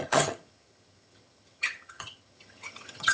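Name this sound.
whisking eggs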